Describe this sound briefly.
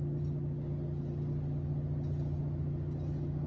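A motor engine running steadily at an unchanging pitch, with a few faint scraping chops of a hoe blade cutting into grassy soil over it.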